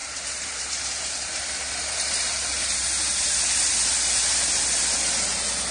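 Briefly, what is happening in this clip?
A Lada Riva estate car driving through a shallow ford: its engine running under the hiss of water thrown up by the tyres.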